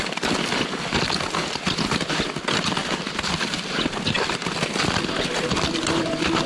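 Crampon footsteps crunching on the granular ice of an iceberg's surface: an uneven run of sharp crunches, a few a second, from people walking.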